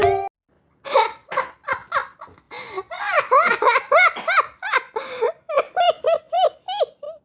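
A high-pitched voice laughing in a long run of short "ha-ha" bursts, each rising and falling in pitch, thinning out near the end.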